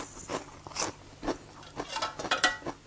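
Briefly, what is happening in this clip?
Close-up crunching of a crisp raw green vegetable stalk.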